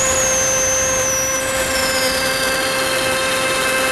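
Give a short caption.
The HobbyKing Bixler 1.1's 2620 1900kv brushless outrunner motor and propeller, heard from a camera on the plane, run steadily under a constant hum and air rush. A high motor whine rises and falls several times as the throttle is worked.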